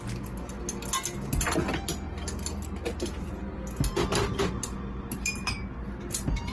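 Measuring spoons clattering against one another and tapping the pot as ground spices are spooned onto breadfruit chunks: a cluster of sharp clinks about a second in, and another about four seconds in.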